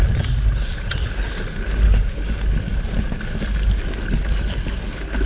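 Wind noise on the microphone of a camera riding along on a mountain bike moving down a dirt singletrack, with scattered small clicks and rattles from the bike and its tyres on the trail.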